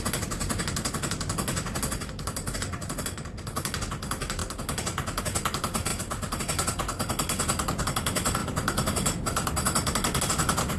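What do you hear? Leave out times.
A small hammer tapping a bearing and seal into a machined aluminium tube clamped in a bench vise: a rapid run of light metal-on-metal taps.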